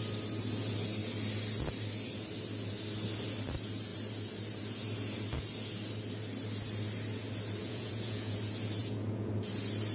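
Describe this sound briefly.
Paint being sprayed onto truck body panels: long steady hissing passes of spray, broken several times by short pauses when the spray stops.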